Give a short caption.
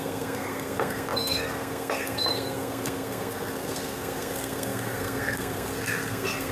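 Semolina-coated pomfret pieces shallow-frying on low heat in a little oil in a non-stick pan.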